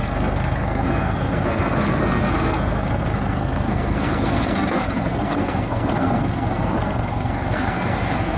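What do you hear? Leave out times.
Mahindra tractor diesel engines running steadily under load while pulling small round balers through paddy straw, with the balers' pickup and chamber machinery working.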